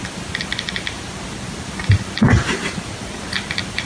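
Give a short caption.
Domestic cat chattering: faint, quick clicking chatter in several short bursts.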